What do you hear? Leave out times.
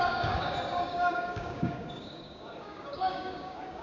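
Basketball game in a sports hall: the ball bouncing on the hardwood court amid players' and spectators' shouting, with a single referee's whistle blast.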